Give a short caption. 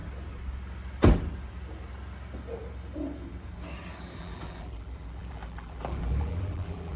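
A car door shuts with one sharp thump over the low hum of a Jeep Renegade's engine.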